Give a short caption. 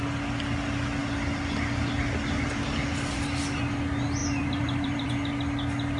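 Steady machine hum: one constant tone over an even whooshing haze.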